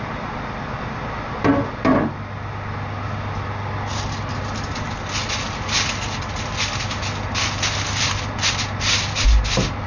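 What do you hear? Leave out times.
Aluminium foil crinkling in repeated short bursts as it is wrapped and crimped over a glass baking dish, over a steady low hum.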